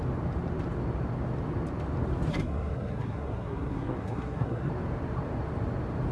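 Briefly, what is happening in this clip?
Steady road and tyre noise inside a moving car's cabin.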